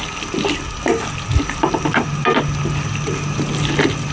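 A plastic slotted spoon stirring chayote, onion and tomato in simmering broth in a nonstick pan, with several short scrapes and knocks of the spoon against the pan over a faint sizzle.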